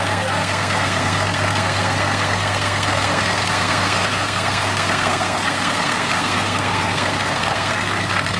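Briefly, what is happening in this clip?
Dodge Ram pickup's 6.7 Cummins diesel engine idling steadily.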